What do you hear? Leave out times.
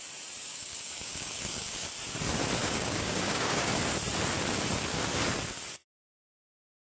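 Longevity Weldmax 185i plasma cutter.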